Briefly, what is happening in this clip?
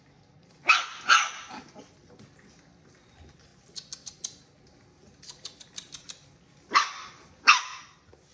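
A dog barking.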